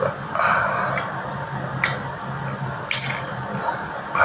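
Fingers clicking and scraping at the pull tab of a Bintang Crystal beer can, then a short sharp hiss of escaping gas about three seconds in as the tab cracks the seal. A soft knock near the end.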